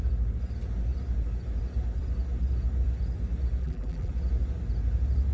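A steady low rumble with crickets chirping faintly and evenly behind it.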